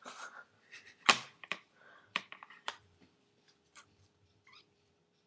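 Sharp clicks and taps of a plastic makeup compact being handled and snapped, the loudest about a second in, after a breathy noise at the start.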